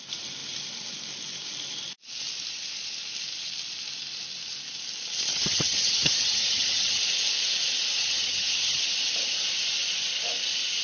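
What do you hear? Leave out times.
Small-fish curry with green beans bubbling and sizzling in a frying pan as a steady hiss.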